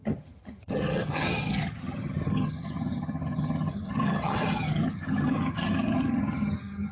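Big cat growling and roaring in a run of loud, harsh surges, starting about a second in.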